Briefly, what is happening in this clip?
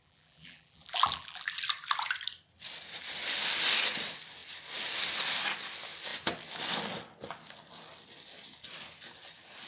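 A soap-soaked sponge squeezed and rubbed by hand in a sink of sudsy water: irregular wet squelches, sloshes and drips, starting after a brief quiet moment.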